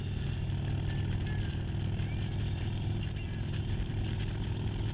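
Motorcycle engine running at a steady speed, with no rise or fall in pitch.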